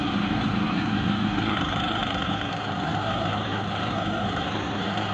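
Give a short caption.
Engine of a Maestro MT 10000 MS generator set, just started with its key switch, running at a steady, even speed. The panel reads about 228 V at 50 Hz, so it is at rated speed and producing power.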